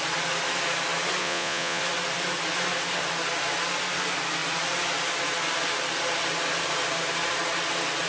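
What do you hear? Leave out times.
Quadcopter's electric motors and propellers running in a hover: a steady whirring hum with several tones that shift slightly in pitch as the motors adjust.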